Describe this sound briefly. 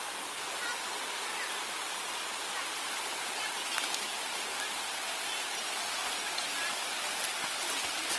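Steady rush of a creek's flowing water.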